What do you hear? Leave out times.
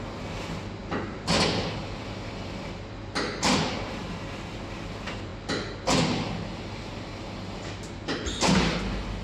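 Electric reversible dough sheeter running as it passes croissant dough back and forth through its rollers.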